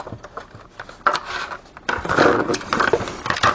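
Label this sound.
electric screwdriver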